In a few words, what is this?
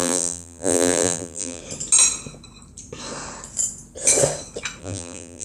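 noodle slurping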